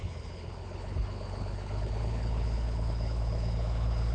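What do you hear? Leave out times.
Farm tractor's diesel engine running at close range while it handles a round bale on its front loader.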